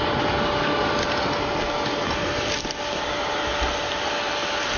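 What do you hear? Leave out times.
Dry branches and brush cracking and snapping around a dirt bike, its engine running steadily underneath.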